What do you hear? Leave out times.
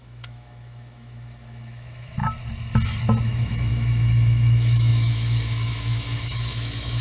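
Bench grinder's wire wheel brush spinning with a low hum.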